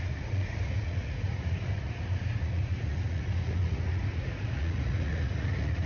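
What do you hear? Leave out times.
Container freight train passing close by: a steady low rumble of the wagons rolling over the rails.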